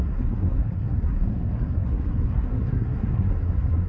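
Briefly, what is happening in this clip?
1997 Ford F-350's 7.3-litre Power Stroke turbo diesel running under way, heard from inside the cab.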